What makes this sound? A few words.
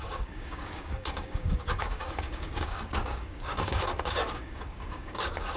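pencil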